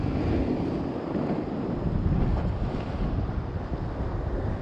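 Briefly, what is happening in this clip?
Wind buffeting the microphone over the sound of sea waves washing against the shore, an unsteady rushing noise heavy in the lows.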